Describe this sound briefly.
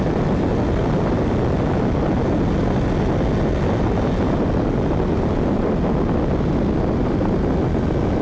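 Royal Enfield Interceptor 650's parallel-twin engine running at a steady cruise, heard from the rider's seat under heavy wind rush on the microphone. The level stays even, with no revving or gear changes standing out.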